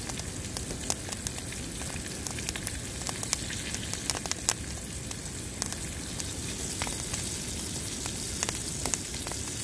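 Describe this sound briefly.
Steak sizzling in butter in a frying pan over a wood campfire, with the fire crackling and popping throughout.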